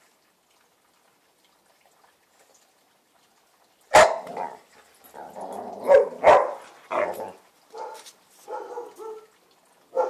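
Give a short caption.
Newfypoo dog barking.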